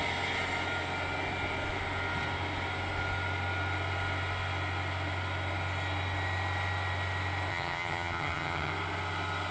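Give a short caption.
Kubota DC-70 Plus rice combine harvester running: a steady diesel engine drone, which gets louder.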